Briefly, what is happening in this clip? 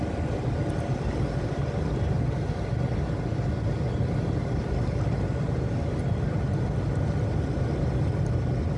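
Steady low rumble of ship engines, with a faint steady whine above it.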